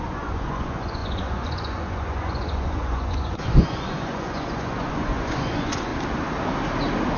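Outdoor ambience: faint, short high chirps of small birds scattered through, over a steady low rumble. A single dull thump about three and a half seconds in is the loudest sound, and a light click follows about two seconds later.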